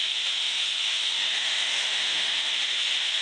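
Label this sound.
frying pan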